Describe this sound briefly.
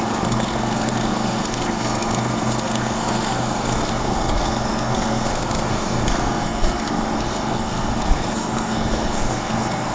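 Old film projector running.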